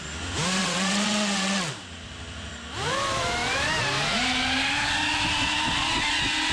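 Cinewhoop FPV drone's electric motors and ducted propellers whining as the throttle changes. The pitch climbs about half a second in, drops back near two seconds, then rises again at about three seconds and holds higher as it flies.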